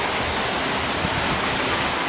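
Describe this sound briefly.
Waves breaking on the shore: a steady, even wash of surf.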